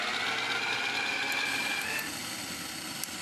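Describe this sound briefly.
Electric motor of a GLK motorcycle landing gear, switched from the handlebar with the bike's engine off. It gives a brief start and stop.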